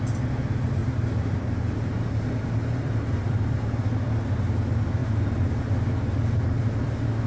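Steady low mechanical hum with an even rush of air noise while the paddle blender's pneumatically driven stainless steel lid lowers slowly, with one faint click just after the start.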